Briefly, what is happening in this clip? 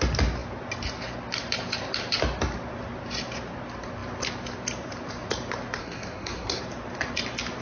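A fork beating eggs with spinach and chopped vegetables in a glass bowl, clicking against the glass in quick, irregular taps.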